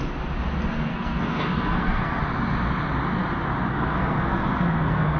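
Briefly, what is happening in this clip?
Steady hum of distant city traffic heard from high up through an open window.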